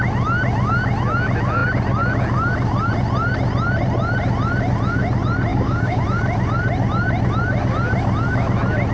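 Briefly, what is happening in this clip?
Boat engine running steadily under way.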